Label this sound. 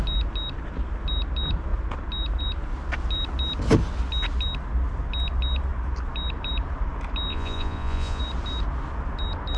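drone controller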